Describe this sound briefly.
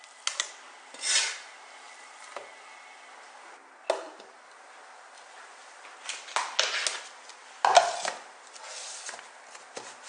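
Scattered knocks and clatter of kitchenware.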